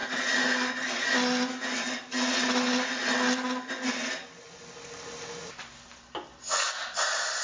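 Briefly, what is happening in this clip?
Hollowing tool's straight cutter cutting into a spinning wooden hollow form on a lathe, hogging out wood in a loud steady scraping hiss.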